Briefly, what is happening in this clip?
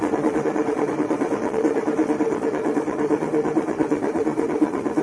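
Mabe top-load washing machine on its spin cycle, its damaged transmission making a very loud, steady mechanical noise. The transmission's bearings have been ruined by water leaking from the tub into the transmission.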